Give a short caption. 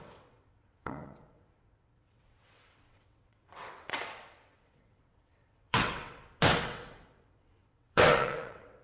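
A sledgehammer head is struck again and again onto the glass of a Sony Xperia Z smartphone lying on concrete, each hit a sharp knock with a short ringing tail. The blows come irregularly.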